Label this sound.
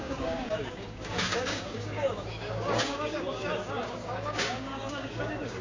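rescue scene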